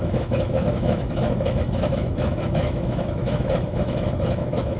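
Steady low background hum, with faint soft rustles and ticks from yarn and an aluminium crochet hook being worked through stitches.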